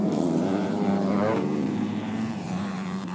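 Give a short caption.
Modified underbone (bebek) racing motorcycles being ridden hard around a dirt grasstrack. More than one engine is heard, each rising in pitch under acceleration and dropping back at gear changes and corners, over and over.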